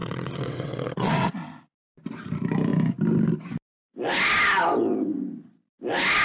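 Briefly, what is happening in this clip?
Jaguar roars and grunts, short recordings joined with abrupt cuts.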